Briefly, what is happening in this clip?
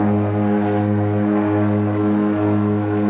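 Seaplane's propeller engines running at take-off power, heard from inside the passenger cabin.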